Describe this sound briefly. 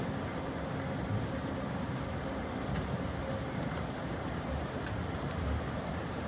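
Bucket wheel excavator running, its wheel turning and buckets cutting into the bank: a steady mechanical noise with a constant hum, and occasional sharp knocks.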